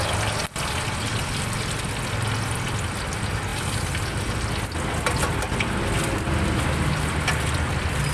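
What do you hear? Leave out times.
Skewered meatballs and sausages deep-frying in a large steel pot of hot oil: a steady sizzle and bubbling full of small crackles, stirred with metal tongs.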